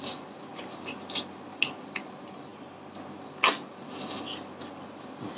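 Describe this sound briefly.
Cooked snail shells clicking and clinking against each other and the plate as fingers pick through a snail curry.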